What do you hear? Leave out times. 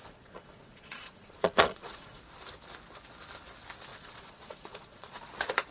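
Plastic wrapping crinkling and rustling as it is pulled open by hand, with a few sharp clicks.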